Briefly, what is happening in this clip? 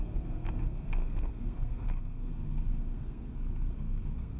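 Ford Focus ST engine heard from inside the cabin on a fast lap, its note rising and falling as it is driven hard through the gears, over a steady rumble of road and tyre noise.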